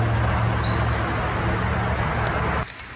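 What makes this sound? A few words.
engine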